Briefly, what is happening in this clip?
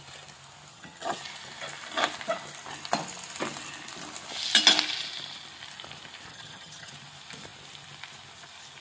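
Chopped onions frying gently in oil in a kadhai, with a steady quiet sizzle.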